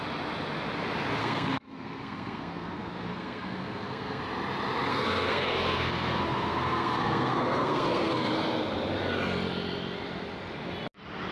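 Road traffic: large diesel tour buses and motorcycles driving past close by, the sound swelling to a peak about halfway through and again a couple of seconds later, over a steady low engine hum. The sound breaks off abruptly twice.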